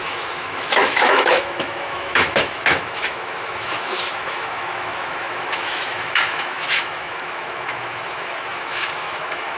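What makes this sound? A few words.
equipment handling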